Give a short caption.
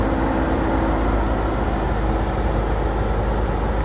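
Jeep Wrangler Sahara running, heard from inside the cabin: a steady low hum with an even hiss over it.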